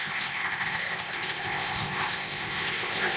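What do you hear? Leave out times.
Citroën C3 WRC rally car's turbocharged 1.6-litre four-cylinder engine coming closer, revving up and down repeatedly through the gears and growing louder. It is loudest as the car slides past close by.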